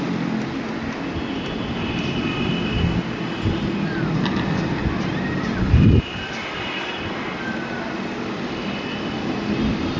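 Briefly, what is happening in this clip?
Distant jet airliner engines at taxi power, a steady rumble with a higher whine that comes and goes.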